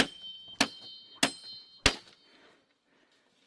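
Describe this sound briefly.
Machete chopping a wooden pole.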